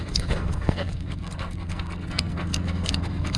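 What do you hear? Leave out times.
A corgi panting right at a collar-mounted camera as it moves.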